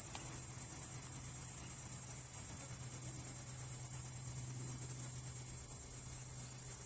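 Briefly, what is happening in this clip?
Cicada buzzing.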